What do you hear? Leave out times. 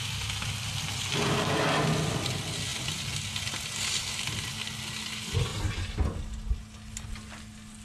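A steak searing in a very hot cast iron skillet, heated to about 850 degrees inside a pellet grill's pizza oven.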